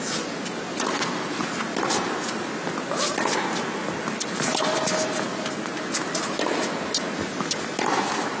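Tennis rally on an indoor hard court: sharp pops of racquets striking the ball and the ball bouncing, roughly once a second, over a steady background noise of the arena.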